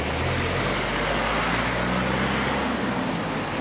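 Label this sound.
car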